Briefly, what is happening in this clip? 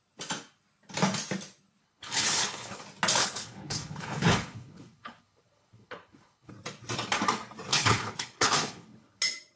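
Kitchen handling noise: a ceramic plate clinking and knocking against the counter as eggs are set down on it, in a string of short separate clatters with quiet gaps.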